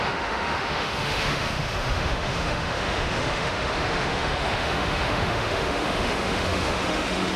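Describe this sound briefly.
Airbus A330-300's Rolls-Royce Trent 700 turbofan engines running at taxi power as the airliner rolls along the ground: a steady rumble with a thin, held whine.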